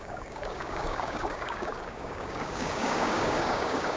Recording of the sea into a rocks breakwater.